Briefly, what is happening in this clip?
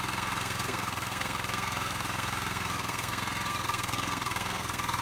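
Small single-cylinder petrol engine of a Kellfri towable backhoe running steadily while the backhoe digs.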